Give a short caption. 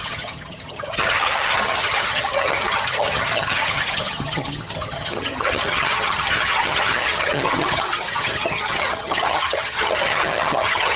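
Shallow water splashing and sloshing as catfish are scooped from a concrete pond with a plastic basket, with the fish thrashing in the water, making many short sharp splashes over a running trickle.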